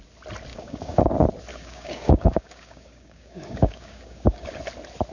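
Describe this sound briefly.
Gloved hands stirring and sloshing the mud and water of a flooded rice paddy.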